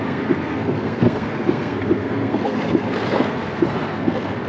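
Water lapping and splashing against a kayak, with wind buffeting the microphone.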